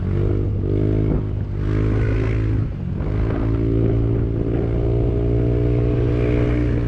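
Motor scooter engine running under throttle while riding, heard close up from the handlebars. It drops back briefly about two and a half seconds in, then holds a steady pitch.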